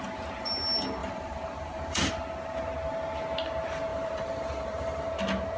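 Mitsubishi K60 dye-sublimation photo printer's paper and ribbon drawer pushed shut, latching with one sharp click about one and a half seconds in. A steady thin whine and low hum from the running printer sit underneath.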